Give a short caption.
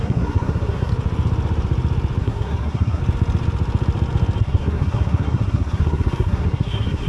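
Motorcycle riding noise, engine, wind and road together.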